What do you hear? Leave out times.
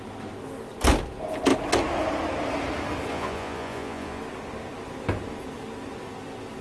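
Smoker oven cabinet with a steady fan hum.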